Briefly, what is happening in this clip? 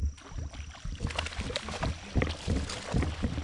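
Knocks of gear against a plastic kayak hull.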